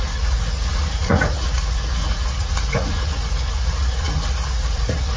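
Soybean sprouts and onion sizzling gently in a stainless steel pan over low heat, a steady soft hiss over a low hum. A sharp click about one and a half seconds in, and fainter ticks later, come from the sizzling or the pan.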